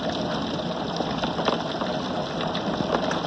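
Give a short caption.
Rain beating against a window pane: a steady, noisy hiss with a few sharp taps. It cuts off abruptly and resumes several times.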